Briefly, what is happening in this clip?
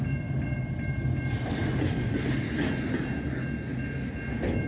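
A long CN freight train's cars rolling past, wheels clicking over the rail joints, with a steady high-pitched ringing of steel wheels on rail.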